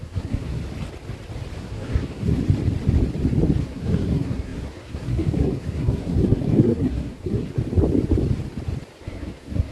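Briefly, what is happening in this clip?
Wind buffeting the microphone in gusts, a low rumbling noise that swells and dies away again and again.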